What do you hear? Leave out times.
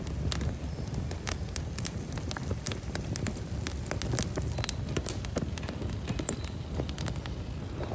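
Wood fire crackling.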